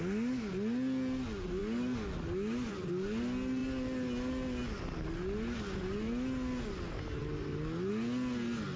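Polaris mountain snowmobile's two-stroke engine running under throttle, its pitch swinging up and down about twice a second as the rider blips the throttle, with a couple of steadier stretches at held revs in the middle.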